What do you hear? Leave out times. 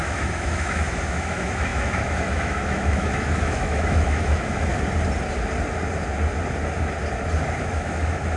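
Running noise heard inside an Osaka Metro New Tram 200 series car, a rubber-tyred automated guideway train, travelling at speed. There is a steady low rumble with a faint whine that drifts up and down in pitch.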